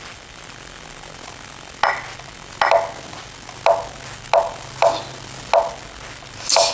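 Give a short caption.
Lichess chess-move sounds.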